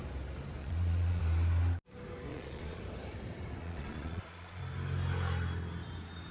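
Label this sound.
car engine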